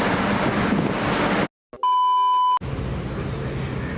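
Passenger train running past along a station platform, steady noise that cuts off abruptly a little under one and a half seconds in. After a brief silence, a steady single-pitch censor bleep sounds for under a second, then train noise resumes as a train car rolls by.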